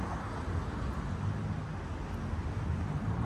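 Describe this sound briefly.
Road traffic.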